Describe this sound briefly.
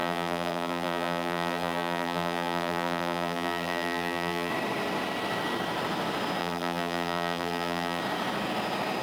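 Helicopter in steady cruising flight, heard from inside the cabin: a loud, even rush of engine and rotor noise with a constant whine over it.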